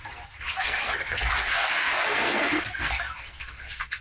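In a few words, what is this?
water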